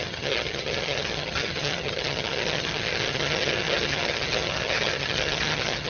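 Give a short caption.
Fireworks display: a dense, unbroken barrage of firecrackers going off in rapid succession at ground level, with aerial shells bursting, a continuous run of cracks and bangs without pause.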